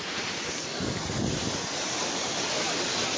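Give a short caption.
Sea surf breaking and washing over a rock seawall, a steady rush with wind on the microphone.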